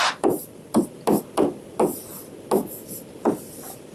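A stylus tapping and scraping on a tablet screen while writing a word by hand: a series of about eight short, light knocks at uneven intervals, with a brief scrape at the start.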